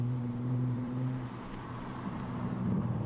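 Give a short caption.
Drift cars, among them a Nissan 350Z and a turbocharged Mazda Miata, revving hard and easing off again and again as they slide.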